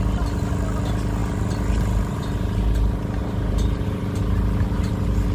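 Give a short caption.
Steady low rumble with a constant mechanical hum, outdoor background noise.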